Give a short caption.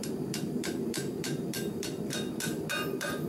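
Hand hammer striking red-hot 3/8-inch steel rebar on a block anvil, folding it over into a loop.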